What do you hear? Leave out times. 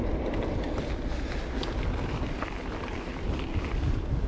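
Mountain bike descending at speed: constant wind rumble on the action camera's microphone mixed with tyre noise on the trail, and frequent small clicks and rattles from the bike over the ground.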